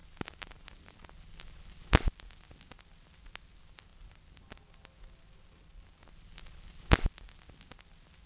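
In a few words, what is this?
static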